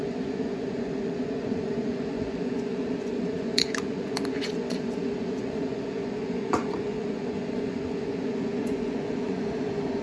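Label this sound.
airbrush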